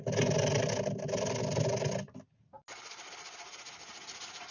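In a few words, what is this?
sandpaper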